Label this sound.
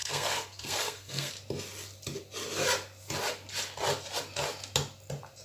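wooden spoon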